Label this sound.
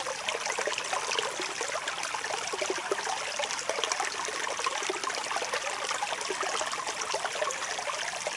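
stream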